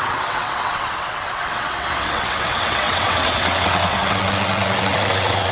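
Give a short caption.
Scania R500 16-litre V8 truck pulling a tank trailer, driving past close by under load.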